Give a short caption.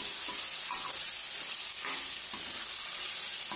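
Soaked soya chunks frying in oil and masala in a stainless-steel pan, with a steady sizzle. A steel spatula stirs them, scraping and clinking against the pan at irregular moments.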